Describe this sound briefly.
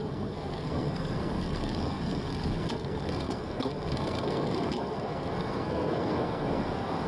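Wind rushing over a bicycle-mounted action camera's microphone, with tyre and road noise, getting stronger and brighter as the bike gathers speed downhill.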